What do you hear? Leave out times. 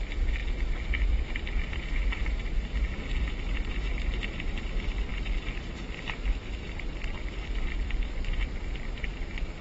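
Cannondale bicycle rolling along a leaf-covered dirt trail: a steady low rumble with a faint crackle of tyres over dry leaves and small ticks and rattles from the bike.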